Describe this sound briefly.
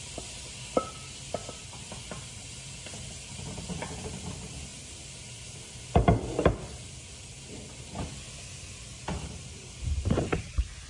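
Shrimp frying in butter in a hot pan.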